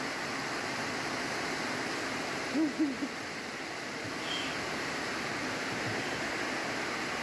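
Heavy rain pouring down in a steady, even rush. About two and a half seconds in, a brief wavering pitched sound of a few quick notes rises above the rain.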